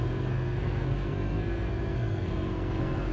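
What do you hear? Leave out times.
Honda PCX 125 scooter's single-cylinder engine idling at a stop.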